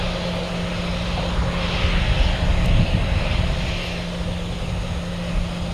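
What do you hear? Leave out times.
Boeing 737-800's CFM56 jet engines running at low taxi thrust.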